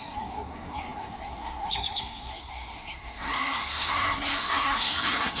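Animal calls in the bush: a few short high calls about one and a half seconds in, then a run of short calls about two a second, each rising and falling in pitch, starting about three seconds in.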